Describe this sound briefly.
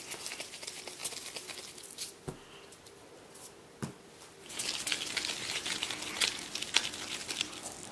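Hands in plastic gloves shaping soft raisin dough into balls on a floured wooden board: the gloves crinkle and rustle against the dough, with scattered soft taps as pieces are pressed and set down.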